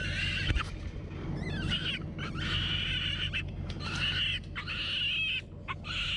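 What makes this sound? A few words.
pig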